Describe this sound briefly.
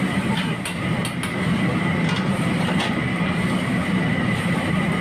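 Steady roar of a restaurant wok range running, with a few sharp clinks of a steel ladle against the carbon-steel wok.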